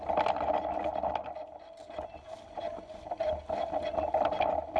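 Mountain bike riding fast down a rough dirt trail: a steady buzz throughout, with repeated rattles and knocks as it goes over bumps and roots.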